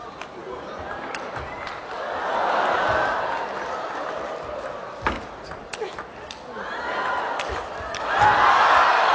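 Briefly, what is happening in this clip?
Table tennis ball knocked back and forth in a long, fast rally, a steady run of sharp clicks off bats and table.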